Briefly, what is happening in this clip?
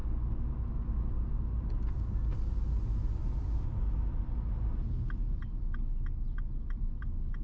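Steady low rumble of a car's engine and road noise heard from inside the cabin while driving.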